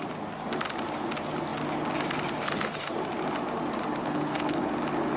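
Interior running sound of an Isuzu Erga PJ-LV234L1 non-step city bus under way: the steady drone of its diesel engine and road noise, with frequent light clicks and rattles from the cabin.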